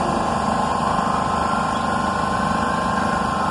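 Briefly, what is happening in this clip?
Idling R68 subway train standing at the platform: a steady electrical hum from its auxiliary equipment, with a whine that rises, falls and rises again in pitch.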